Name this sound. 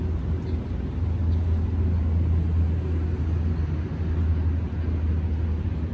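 traffic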